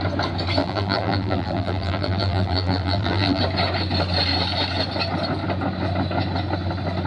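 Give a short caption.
Komatsu crawler excavator's diesel engine running as the machine tracks away, with a steady low hum and its steel tracks clattering.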